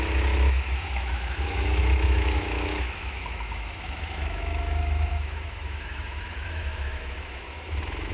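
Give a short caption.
A 9 hp go-kart engine heard from onboard, its pitch rising and falling over and over as the throttle opens and closes through the corners, over a heavy low rumble.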